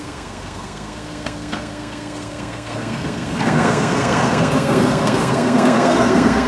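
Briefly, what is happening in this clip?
Heavy work vehicle running.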